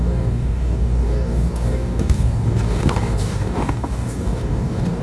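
Steady low background rumble, with a few faint rustles and taps as the pages of a picture book are handled and turned.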